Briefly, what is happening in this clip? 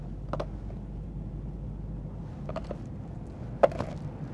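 Low steady rumble of ambience with a handful of small sharp clicks and knocks scattered through it.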